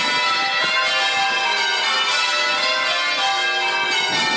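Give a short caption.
A ring of eight church bells, the oldest of them a tenor cast in 1441, ringing changes. The strikes follow one another in a steady, unbroken stream, each bell's ring overlapping the next.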